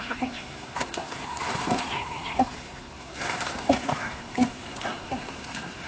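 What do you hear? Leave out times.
Scattered short bird calls.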